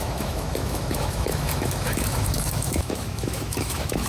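Jogging footsteps on a concrete sidewalk, a person running in sneakers with a leashed dog, coming closer: a series of short, light knocks at about three a second.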